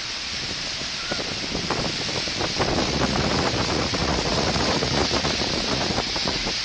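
Rapids of the Niagara River at the brink of Niagara Falls, a steady rushing roar of water. Wind buffets the microphone, loudest from about one and a half seconds in until near the end.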